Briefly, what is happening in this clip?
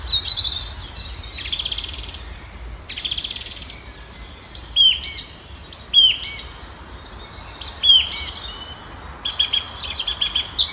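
Small songbirds chirping and singing with a continuous run of short, high calls, many sweeping down in pitch.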